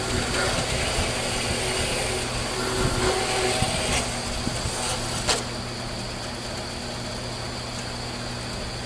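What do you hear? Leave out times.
Band saw running with its blade cutting through a steel carriage bolt.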